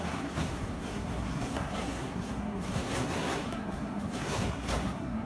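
Fabric storage cover rustling and scraping as it is pulled down over a folded steel-frame wagon, in several short bursts.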